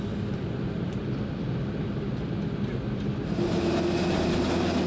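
Airliner cabin hum, steady and low. About three and a half seconds in it changes to louder jet aircraft noise heard outside the plane, a steady rush with a humming tone.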